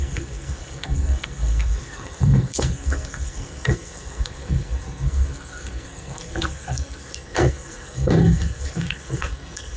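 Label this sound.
chopsticks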